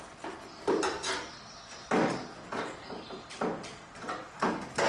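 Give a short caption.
Irregular clunks, scrapes and rattles of hand tools and parts against the metal of a car's engine bay.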